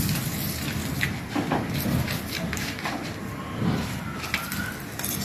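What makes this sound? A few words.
spoon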